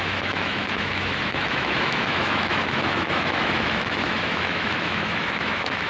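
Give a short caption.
Steady rain falling.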